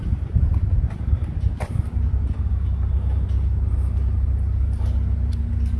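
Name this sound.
engine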